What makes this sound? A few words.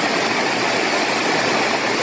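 rain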